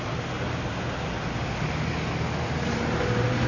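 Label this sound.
vehicle engine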